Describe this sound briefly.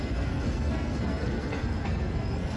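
Double-stack intermodal well cars of a freight train rolling past: a steady rumble of steel wheels on the rails, with occasional clicks and a faint high tone that comes and goes.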